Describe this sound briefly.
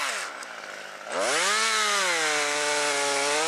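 Husqvarna T540 XP top-handle two-stroke chainsaw cutting into a maple trunk, its engine pitch swinging up and down under load.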